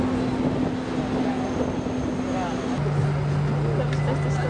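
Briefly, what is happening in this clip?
Outdoor city street ambience: indistinct voices and road traffic.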